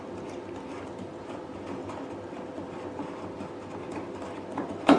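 Small handling clicks of a plastic waste-water filter fitting being worked by hand on a hydrodermabrasion facial machine, over a steady low background noise, with one sharp knock near the end.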